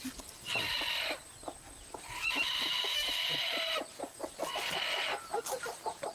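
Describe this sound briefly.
Chickens.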